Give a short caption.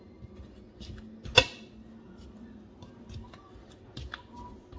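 Metal fork clicking and scraping against a mixing bowl while cutting cold butter into flour for scone dough. The clicks are irregular.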